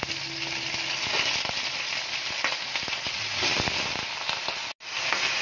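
Raw chicken pieces sizzling in hot oil in a steel wok with onion, ginger and lemongrass, a steady frying hiss. The sound cuts out for an instant about four and a half seconds in.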